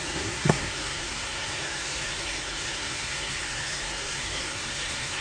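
Steady hiss of soup simmering gently in a covered steel pot, with two light clinks of the glass lid being set on within the first second.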